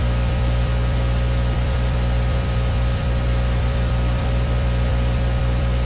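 Steady electrical mains hum with a faint hiss underneath, the recording's background noise, unchanging throughout.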